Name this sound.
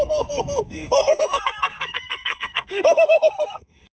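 laughter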